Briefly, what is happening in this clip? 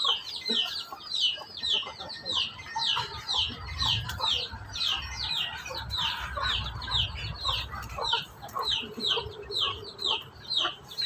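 Chickens feeding.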